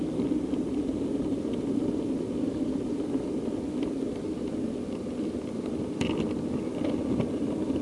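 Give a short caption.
Model diesel multiple unit train running along the track, heard from on board: a steady rumble with scattered light clicks as the wheels cross rail joints and pointwork.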